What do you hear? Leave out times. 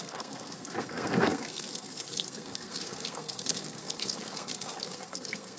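Green antifreeze draining from a 1976 Ford F-150's radiator out of the disconnected lower hose, pouring in a steady stream into a drain pan like a running tap.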